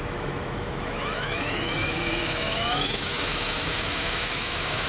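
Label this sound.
RC helicopter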